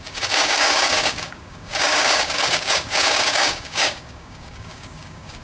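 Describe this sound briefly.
Ghost box (spirit box) radio sweeping rapidly through AM and FM channels, giving out a few irregular bursts of static hiss separated by quieter gaps. Each burst marks the sweep passing a frequency where it receives something; the box's filter turns what would be a broadcast into noise.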